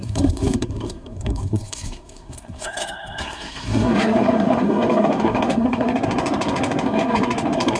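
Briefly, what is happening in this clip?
Clicks and knocks of handling in the car.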